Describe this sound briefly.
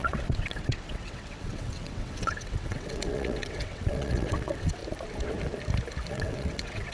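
Water and bubbles gurgling and sloshing, heard underwater through a GoPro's waterproof housing.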